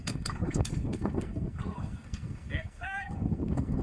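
Sharp knocks of weapons striking wooden round shields in a staged melee, coming thick in the first half, with a shout about three seconds in. Wind rumbles on the microphone.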